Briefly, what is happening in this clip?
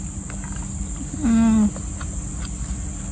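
Insects chirring in a steady high drone throughout, with faint small clicks.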